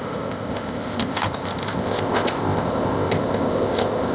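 Scattered light clicks and ticks of a small hobby knife cutting window openings into a model's thin wooden sheathing, two of them sharper, about one and a half seconds in and near the end. A steady low hum runs underneath.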